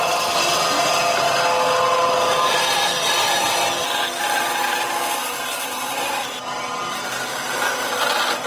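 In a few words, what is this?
bandsaw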